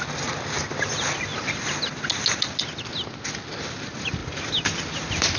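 Backyard chickens foraging in grass, giving scattered soft short calls, with a few sharp clicks about two to three seconds in.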